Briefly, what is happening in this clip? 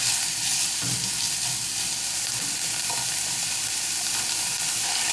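Mushrooms and vegetables sizzling in a frying pan, a steady hiss.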